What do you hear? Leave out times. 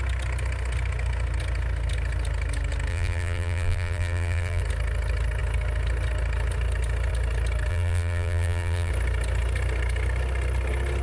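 1928 Case 18-32 crossmotor tractor's four-cylinder engine running steadily under load while it pulls a plow.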